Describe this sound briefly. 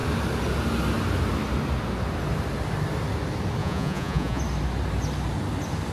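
City street traffic.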